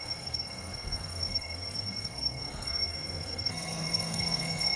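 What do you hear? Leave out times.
Alarm clock ringing steadily and without a break, a high, bell-like ring.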